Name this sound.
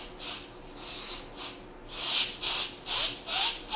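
canned air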